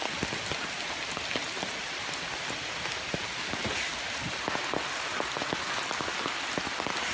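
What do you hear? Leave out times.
Dog digging in loose, damp soil: a steady gritty patter from its front paws scratching and dirt spraying, with many irregular sharp clicks and ticks.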